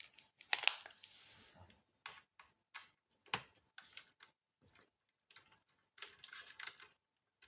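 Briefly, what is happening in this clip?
Small screwdriver turning out a motherboard screw in a laptop's plastic chassis.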